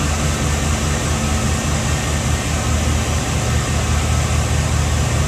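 Chevrolet pickup truck engine running steadily at low revs as the truck creeps forward at walking pace.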